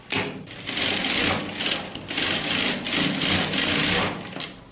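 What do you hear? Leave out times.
Industrial single-needle lockstitch sewing machine topstitching a long straight seam.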